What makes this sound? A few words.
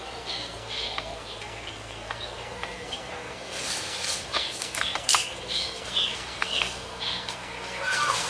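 dry leaves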